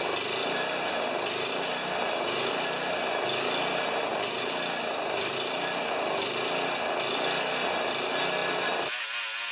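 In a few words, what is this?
lawn mower engine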